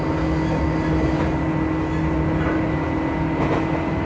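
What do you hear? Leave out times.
Interior running sound of a Tobu 9000 series armature-chopper electric train, heard from inside a motor car while it runs along the line.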